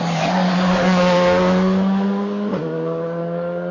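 Rally car engine at high revs, growing louder as the car comes up the stage and passes about one and a half seconds in. There is a short break in the engine note about two and a half seconds in, then a steady note.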